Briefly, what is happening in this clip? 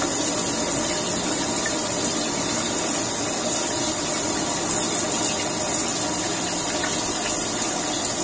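Kitchen tap running steadily into a sink while a juicer's strainer and chamber are rinsed clean of pineapple pulp under the stream.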